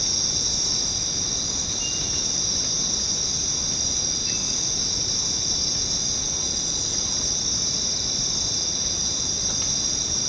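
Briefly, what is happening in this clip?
Nighttime insect chorus: a steady, unbroken high-pitched trill from crickets.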